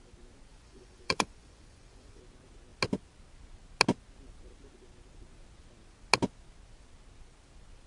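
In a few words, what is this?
computer mouse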